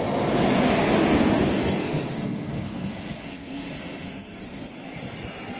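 Electric locomotive and double-deck passenger coaches passing close by on the track. The rumble and rattle of the wheels is loudest a second or two in as the locomotive goes by, then settles lower as the coaches roll past.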